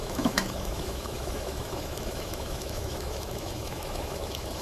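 Country chicken pepper fry simmering in a pot over a wood fire: a steady bubbling, with one light click about half a second in.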